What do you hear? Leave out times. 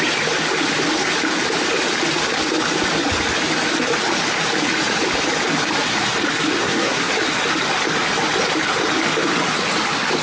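Steady rushing outdoor background noise, like running water or wind in trees, with a few soft low bumps scattered through it.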